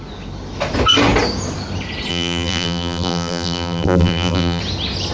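White wooden louvered window shutter being opened, with two sharp knocks about three seconds apart, the first the louder.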